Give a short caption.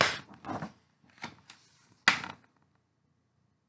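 Paper pages of a picture book being turned and pressed flat by hand: a few faint ticks.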